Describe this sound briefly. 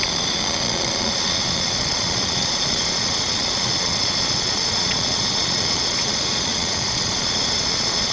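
Steady night chorus of insects, crickets and katydids, singing in several overlapping high pitches, with a fast pulsing trill on top.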